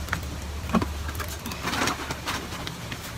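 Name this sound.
potting mix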